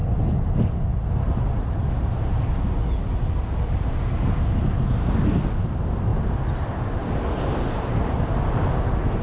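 Steady rumble of a car driving along a paved road, tyre and road noise mixed with wind buffeting the microphone.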